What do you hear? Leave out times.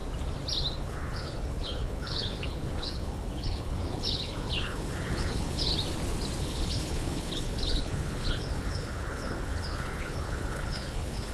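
Small birds chirping.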